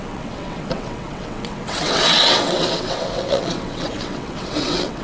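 Cardboard box being turned and slid across a tabletop, rubbing and scraping, loudest about two seconds in, with a few smaller scuffs after.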